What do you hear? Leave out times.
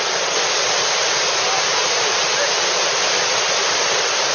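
Water pouring over a river weir: a steady, unbroken rush of white water at one level.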